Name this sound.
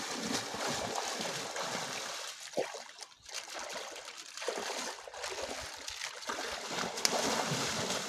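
water splashing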